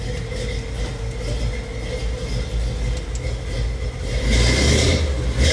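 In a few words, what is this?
car engine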